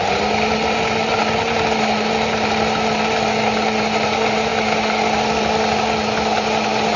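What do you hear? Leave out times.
Countertop blender motor running steadily, blending a smoothie.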